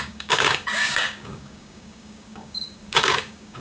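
Canon EOS 5 film SLR taking a picture in full auto: a string of short mechanical whirs and a sharp click, a brief high autofocus beep near the end, then a louder burst of motor noise. The built-in flash is popping up and folding back by itself.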